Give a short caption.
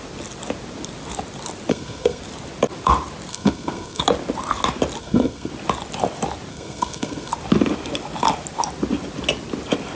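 Close-up chewing and biting of a dark grey, crumbly chunk: scattered soft crunches and clicks.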